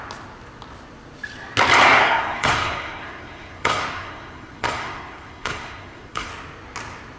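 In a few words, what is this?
basketball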